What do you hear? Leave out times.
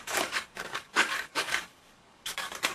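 Small scissors snipping through a thick paper pattern covered in masking tape, in runs of short quick cuts, with the paper rustling as it is turned in the hands.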